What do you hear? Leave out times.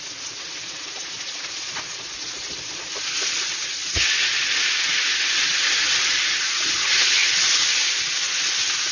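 Steak sizzling in its juices on the hot plates of an electric waffle maker: a steady frying hiss with a few small clicks and pops.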